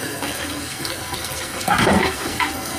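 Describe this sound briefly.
Water spraying from a handheld shower head onto a dog's coat in a partly filled bathtub, with the bath tap also running: a steady rush of water. A few brief sharp sounds break through it.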